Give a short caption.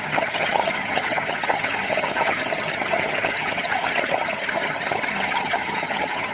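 Small forest creek running over rocks: a steady rush of water with many small splashes and trickles.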